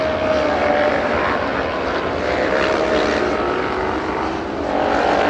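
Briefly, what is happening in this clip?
Engines of several classic racing motorcycles running hard around the circuit, their note gliding up and down in pitch.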